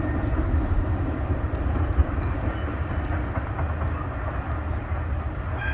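Distant rumble of a freight train, an empty oil train of tank cars, rolling away down the line. The wheel noise slowly fades, and a thin high tone joins near the end.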